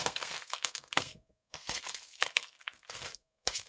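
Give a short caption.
Hands squeezing and kneading a large fluffy slime packed with foam beads and crunchy cubes, giving repeated bursts of crunchy crackling separated by short silent gaps.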